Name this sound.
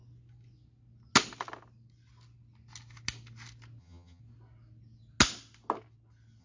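toy gun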